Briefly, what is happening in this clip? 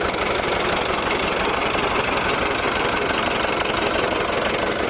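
Lister stationary diesel engine running steadily at constant speed, with an even beat of firing pulses.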